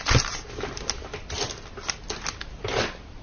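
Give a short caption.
Clear plastic packets of aluminium craft wire crinkling as they are handled and laid down, in scattered, irregular rustles and crackles.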